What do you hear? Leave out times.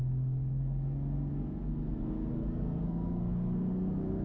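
2006 Ford Mustang's 4.0-litre V6, fitted with headers, a cold air intake and a Magnaflow exhaust, heard from inside the cabin while driving.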